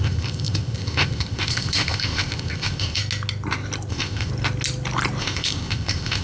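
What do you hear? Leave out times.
Close-miked chewing and crunching of food, with sharp clicks of a metal spoon in a glass bowl scattered throughout, over a steady low hum.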